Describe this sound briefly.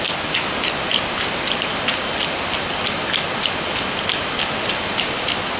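Ragdoll cat lapping up spilled milk from a wooden floor.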